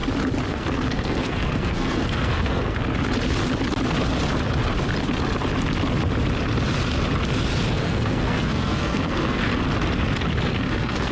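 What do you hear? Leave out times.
Kona Process 153 full-suspension mountain bike ridden fast down a dirt and leaf-covered singletrack: a steady rushing roar of tyres on the trail, with constant rattling and clattering from the bike over roots and rocks.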